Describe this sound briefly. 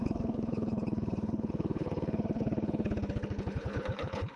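A Predator 212cc single-cylinder four-stroke engine on a DoodleBug DB30 mini bike, Stage 1 with the governor removed, running hard under load as the bike is ridden.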